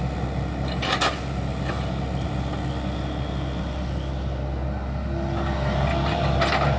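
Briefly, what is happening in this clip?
Diesel engine of a tracked excavator with a log grapple running steadily while the grapple handles pine logs.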